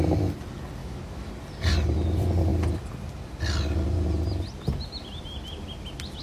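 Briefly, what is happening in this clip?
Caracal growling.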